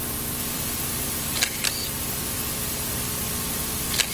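Single-lens reflex camera shutter firing twice, each firing a quick double click, over a steady background hum.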